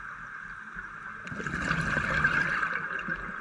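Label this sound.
scuba regulator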